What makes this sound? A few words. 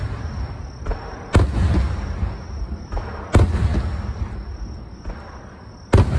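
fireworks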